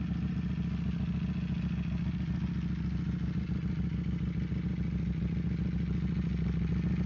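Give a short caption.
Ducati Panigale V4's V4 engine breathing through an FM Project underbelly slip-on exhaust: it idles.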